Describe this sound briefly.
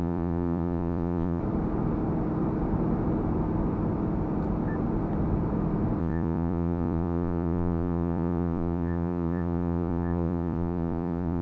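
Steady drone of a car cruising on a motorway, heard from inside the cabin: tyre and road noise with a low engine hum.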